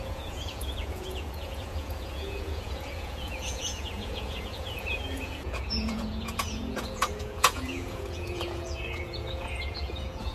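Outdoor ambience: small birds chirping and twittering over a steady low rumble. A few sharp clicks come about seven seconds in.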